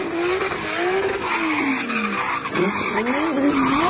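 Drift car sliding sideways with its tyres squealing. Its engine revs up and down several times as the throttle is worked through the slide.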